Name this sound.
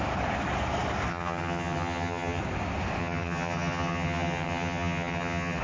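traffic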